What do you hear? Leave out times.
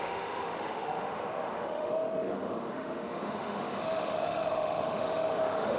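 Pig roaster's electric spit motor running steadily with a droning whine that wavers slightly in pitch.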